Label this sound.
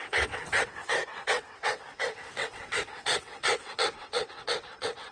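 dog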